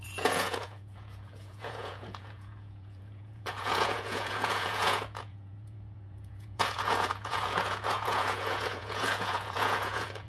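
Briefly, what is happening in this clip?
Small metal pieces clinking and jingling, first a few separate clicks.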